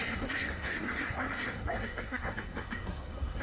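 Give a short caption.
Domestic ducks quacking quietly.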